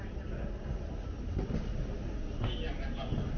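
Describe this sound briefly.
Steady low rumble at an airliner's door and jet bridge, with a few brief, muffled voices.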